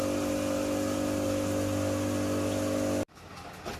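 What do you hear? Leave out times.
Boat engine running at a steady pitch, a loud low hum with overtones.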